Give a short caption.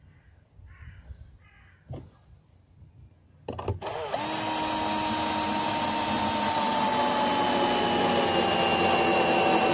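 Cordless drill boring a pilot hole into softwood timber in short stop-start bursts.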